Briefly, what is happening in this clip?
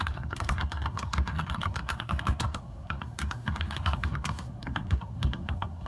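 Continuous typing on a Daisy 40% mechanical keyboard with lubed Cherry MX Yellow linear switches, a POM plate and XDA-profile keycaps: a dense stream of keystrokes with a few brief pauses.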